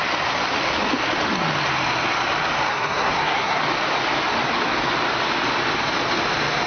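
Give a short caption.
G-gauge model steam locomotive and its train running on the track close by: a steady whir of the electric motor and metal wheels rolling on the rails.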